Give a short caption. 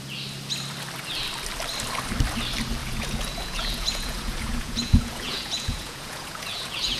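Outdoor nature ambience: flowing river water with splashing, and birds chirping in short repeated calls throughout.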